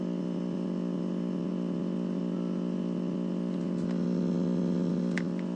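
Steady electrical hum-buzz from a tube radio on the bench during sweep alignment of its FM IF stages, a strong low tone with a stack of even overtones. It steps up in level about a third of half a second in, and a few faint clicks sound over it.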